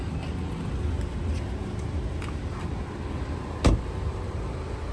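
Steady low road rumble of a car driving, heard from inside the cabin, with one sharp click about three and a half seconds in.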